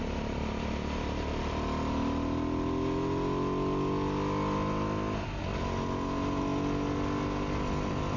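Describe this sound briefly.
Tuned 125cc motorcycle engine, with modified intake and exhaust and ignition advanced to 42 degrees, pulling hard under acceleration.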